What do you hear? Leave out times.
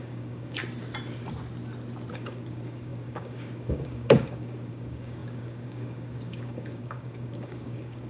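A person chewing and eating pork chop and rice close to the microphone, with scattered small clicks and a few louder clatters of a fork against the plate, over a steady low hum.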